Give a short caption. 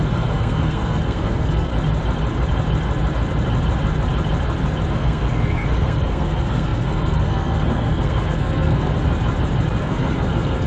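V/Line VLocity diesel railcar running at the platform, its engine note loud and steady.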